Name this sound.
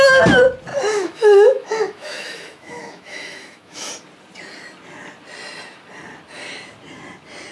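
woman crying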